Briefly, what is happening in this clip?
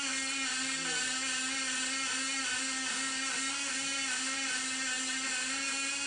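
Robot-guided MIG welding arc running continuously on an aluminium radiator: a steady buzz with a hiss over it.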